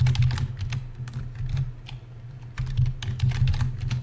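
Computer keyboard typing: two quick runs of keystrokes with a sparser stretch of about a second between them.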